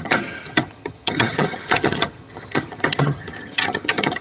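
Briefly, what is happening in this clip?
Ratchet and 7 mm socket clicking in short, irregular runs while loosening the parking brake release bolt under the dashboard, with small knocks of the tool against the metal and plastic.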